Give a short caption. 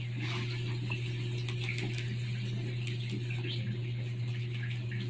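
German Shepherd puppies suckling from their mother: steady wet sucking and smacking with small clicks and a few faint squeaks, over a constant low hum.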